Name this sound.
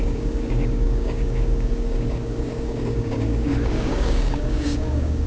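coloured pencil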